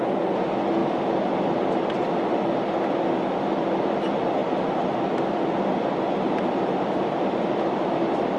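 Steady cabin noise inside an Airbus A321-211 taxiing, its CFM56 turbofan engines running at low taxi power.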